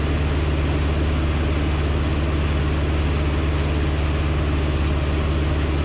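Single-engine propeller light aircraft in cruise flight, its engine and propeller droning steadily with a deep, even hum under a hiss of airflow, as heard inside the cockpit.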